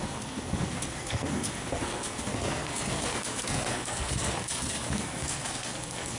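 Horse's hoofbeats on the arena's sand footing as it is ridden past, an uneven run of thuds that is loudest in the middle, over a steady low hum.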